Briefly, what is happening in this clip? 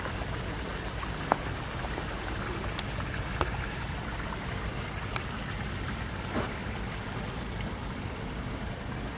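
Steady rushing of water at a river weir, with a few brief clicks now and then.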